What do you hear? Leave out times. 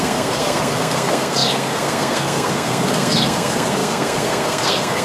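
Steady rain falling on a plastic tarpaulin and grass, drops splashing into water pooled on the tarp.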